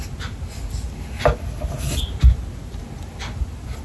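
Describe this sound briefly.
Kitchen knife peeling the skin off a ripe papaya half: faint, short scraping strokes.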